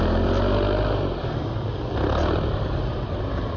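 Snowmobile engine running under throttle while the sled is drifted through snow, easing off slightly about half a second in.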